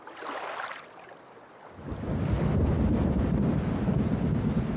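Thunderstorm: a steady hiss of rain, then a loud, low rumble of thunder rolling in about two seconds in and carrying on.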